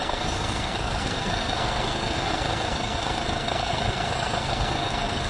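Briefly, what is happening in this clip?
Steady car cabin noise while driving: engine running and tyre and road noise, at an even level with no sudden events.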